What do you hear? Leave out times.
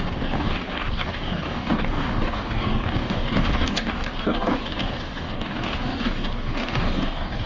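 Electric mountain bike rolling along a dirt trail: tyres crunching over gravel with scattered clicks and rattles from the bike.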